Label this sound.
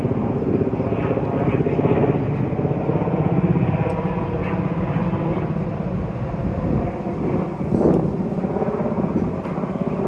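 aircraft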